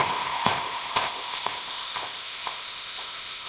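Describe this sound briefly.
Steak frying in a pan: a steady sizzling hiss.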